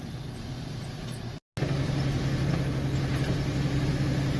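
Semi truck's engine running with road noise, heard from inside the cab while driving. About a second and a half in the sound drops out briefly, and after that the engine runs with a louder, steady low hum.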